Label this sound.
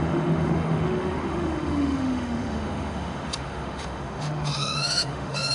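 kestrel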